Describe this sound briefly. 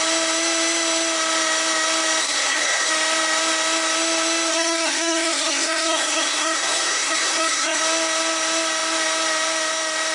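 Hand-held HDPE extrusion welding gun running while purging weld rod.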